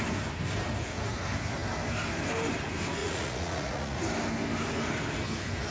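Loaded coal hopper cars of a freight train rolling past, their steel wheels running steadily on the rails.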